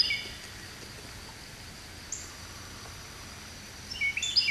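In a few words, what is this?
bird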